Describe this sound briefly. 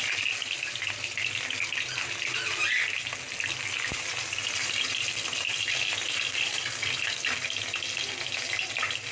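Pieces of kalibaush fish frying in hot oil in a metal kadai, a steady crackling sizzle, with occasional scrapes and clinks of a steel spoon and spatula against the pan as the pieces are lifted out.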